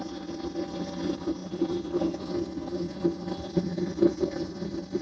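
Gas furnace running with its burners lit at normal manifold pressure: a steady, uneven rushing rumble with a faint hum.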